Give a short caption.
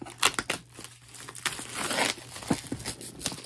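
Plastic shrink-wrap being torn and crumpled off a cardboard board-game box, a run of crinkling and tearing crackles.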